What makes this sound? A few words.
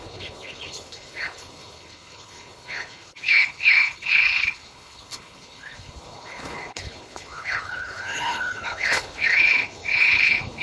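bird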